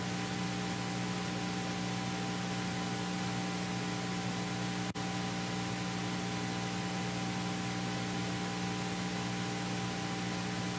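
Steady electrical mains hum with hiss, broken once by a very brief dropout about five seconds in.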